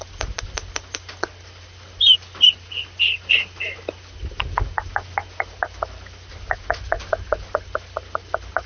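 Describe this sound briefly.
Close-mic ASMR 'tuk tuk' mouth sounds.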